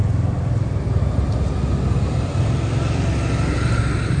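Small motorbike engine running steadily while riding, a low, even throb.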